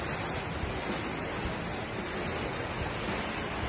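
Steady rush of water sliding through an enclosed water slide tube, mixed with wind noise on the microphone of a camera carried down the slide.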